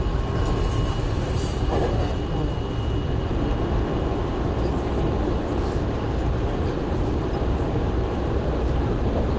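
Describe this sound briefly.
Cabin running sound of a renewed JR West 207 series 0-bandai commuter EMU under way between stations.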